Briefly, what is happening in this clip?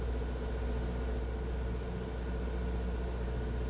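Single-engine Grumman Tiger in flight, heard from inside the cabin: its 180 hp four-cylinder Lycoming engine and propeller droning steadily.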